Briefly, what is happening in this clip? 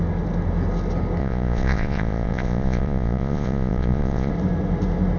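Idling diesel locomotive engine giving a steady, even hum with several held tones, and a few faint clicks.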